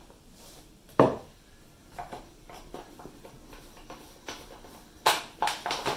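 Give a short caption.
Handling noises of a plastic liquid-fertilizer pouch, its screw cap and a plastic gallon jug on a table.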